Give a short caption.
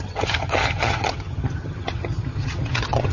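A dog crunching dry kibble from a plastic bowl: scattered short, crisp crunches and clicks.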